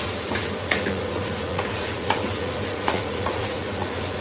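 Wooden spatula stirring and scraping an onion-tomato masala with sambar powder and turmeric in a frying pan, over a steady sizzle of the spices frying in oil. Sharp scrapes and taps of the spatula on the pan come about once a second.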